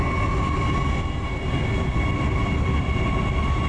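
Adelaide Metro 4000 class electric train running past: a steady electric whine of several high tones over a low rumble of wheels on the track.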